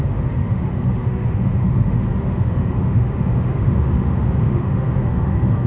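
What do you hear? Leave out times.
Steady low road and engine rumble of a Ford Focus heard from inside the cabin while driving at speed.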